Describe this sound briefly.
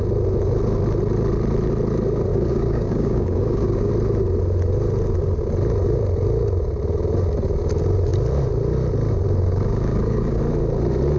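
Enduro motorcycle engine running while riding, rising and falling in pitch a few times with the throttle.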